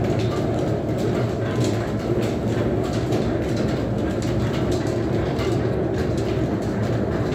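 Belt-driven line-shaft transmission running a Wanderer horizontal milling machine: overhead pulleys and flat belts turning with a steady rumble and a light, rapid clacking.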